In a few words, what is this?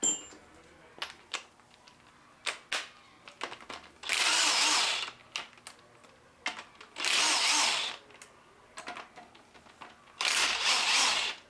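impact wrench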